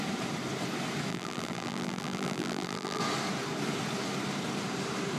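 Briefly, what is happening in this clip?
Class 323 electric multiple unit running at speed, heard from inside the carriage: a steady rumble of wheels on track with a faint whine from the traction equipment.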